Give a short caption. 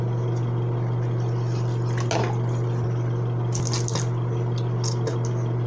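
Toothbrushing at a bathroom sink: scattered clinks and splashes of water over a steady low hum.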